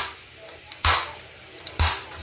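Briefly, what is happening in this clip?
Sharp metal-on-metal knocks and clinks, about eight of them, irregularly spaced, as a steel rod or wrench is worked against the nose of a handheld grinder to change or free its bit.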